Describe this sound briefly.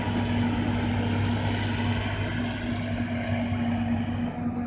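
Claas Jaguar 870 self-propelled forage harvester chopping maize, with the John Deere tractor and silage trailer running alongside.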